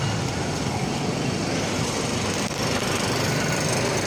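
Steady outdoor street background noise: a low hum of distant traffic, with no distinct event standing out.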